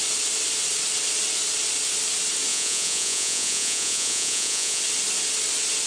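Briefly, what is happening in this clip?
Steady hiss of air blowing chips off a part being milled.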